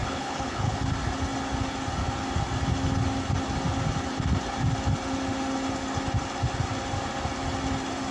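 Noctua NF-P12 redux 120 mm PC case fan running at medium speed: a steady whir with a low hum and several steady tones, over irregular low rumbling bumps.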